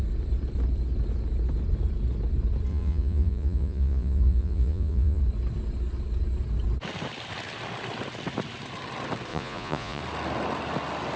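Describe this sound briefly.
Diesel car engines running with a deep, steady low rumble.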